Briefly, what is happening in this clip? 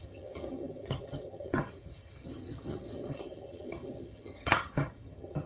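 Rolling pin working a ball of chapati dough flat on a wooden cutting board: soft rubbing as it rolls, with scattered light knocks of the pin and dough on the board.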